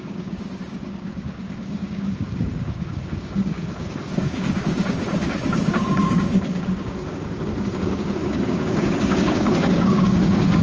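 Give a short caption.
Narrow-gauge steam locomotives running with coaches.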